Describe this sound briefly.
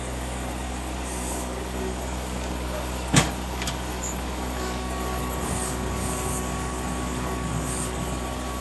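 John Deere F935 front mower's diesel engine running steadily under load as the loader bucket pushes slush and snow.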